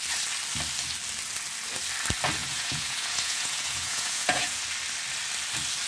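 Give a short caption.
Sliced onions, garlic and tomato sizzling in hot oil in a frying pan, stirred with a metal spatula that scrapes and knocks against the pan now and then.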